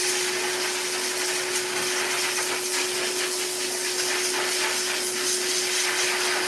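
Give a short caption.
K9 heavy-duty dog dryer running steadily: a constant motor hum under a rush of forced air.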